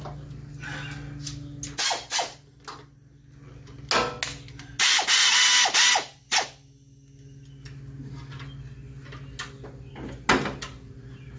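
Hand ratchet wrench clicking in short spells as fasteners on a Chevy 350 small-block V8 are loosened and turned. The longest and loudest run comes about four and a half seconds in, with a few sharp knocks of tools on metal, over a steady low hum.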